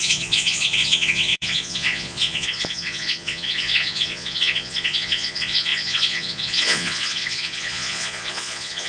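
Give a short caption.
Cooking oil poured into a large aluminium pot.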